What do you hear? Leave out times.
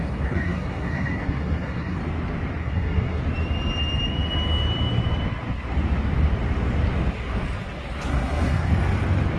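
Road traffic passing: the engines and tyres of cars, auto-rickshaws and motor scooters, a steady rumble that swells and eases as vehicles go by.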